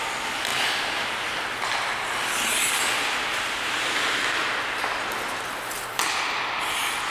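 Hockey skates carving and scraping on rink ice in a steady hiss, with a few sharp knocks, the loudest about six seconds in.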